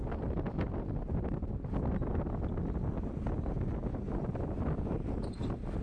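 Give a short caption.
Wind buffeting the microphone of a camera riding in a moving vehicle, a loud, steady rushing rumble with constant fluttering, over the low noise of the vehicle on the road.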